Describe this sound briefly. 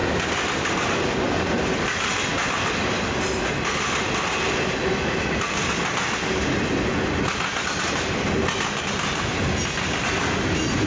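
Freight cars rolling past at speed, steel wheels clattering steadily with frequent sharp bangs as the wheelsets pound across the rail joints and the diamond crossing.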